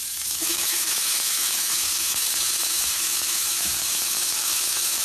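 Chopped onion, sweet pepper, tomatoes and cilantro sizzling as they are tipped into hot oil in a stainless steel pot, the sizzle growing louder about half a second in as more of the vegetables go in and then holding steady, with a few faint clicks.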